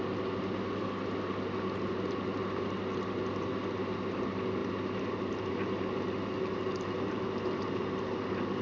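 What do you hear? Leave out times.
Steady hiss with a faint hum, even and unchanging, with no distinct knocks or calls.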